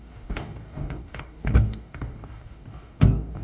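A few light knocks and taps from fingers handling a silicone queen-cell mould on a plastic lid, the loudest about three seconds in.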